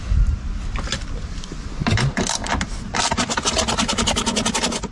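Ratchet tool clicking rapidly and evenly, about fifteen clicks a second, as an 8 mm door-mirror mounting bolt is backed off, with some scraping and a knock of metal parts just before the clicking starts.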